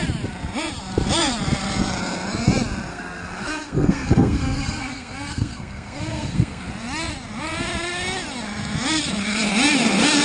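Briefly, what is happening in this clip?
Twin nitro engines of a Hot Bodies Lightning GTX2 radio-controlled monster truck, revving up and falling back again and again as the truck is driven.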